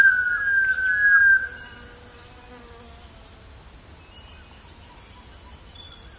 The white-winged chough (Corcorax melanorhamphos)
I just LOVE these birds and their amazing sounds. I often walk in the bush around here and come across groups of them. Despite my many experiences with these beautiful creatures this is the first time that I have actively gone out to capture their sound. I hope this is one of many recordings to come. It can only get better.
Recorded with an MS stereo set up using a sennheiser 416 paired with a MKH 30.
australia, australian-bird, birds, birdsong, chough, field-recording, forest, nature, white-winged-chough